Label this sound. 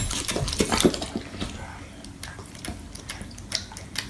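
spray bottle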